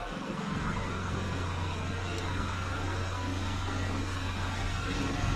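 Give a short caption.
Toro Z Master 6000 zero-turn mower's engine running while the mower is reversed.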